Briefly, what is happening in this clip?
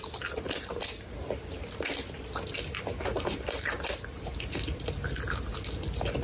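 Close-miked wet chewing and lip-smacking of a mouthful of rice and chicken curry eaten by hand, with many short, sharp, wet mouth clicks.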